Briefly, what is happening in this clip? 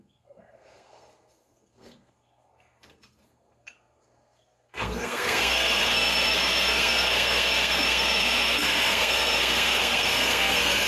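A few light knocks.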